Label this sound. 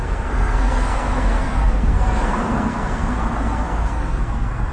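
vehicle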